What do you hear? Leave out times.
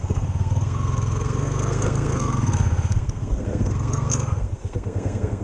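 Motorcycle engine labouring in low gear up a steep, rocky dirt climb, its note rising and falling again and again as the throttle is worked. Stones crunch and rattle under the tyres.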